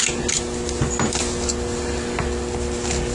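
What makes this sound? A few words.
screws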